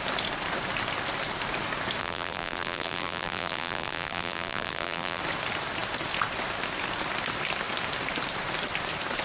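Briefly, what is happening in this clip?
Steady rain falling on a surface: a dense, even hiss of countless small drop taps.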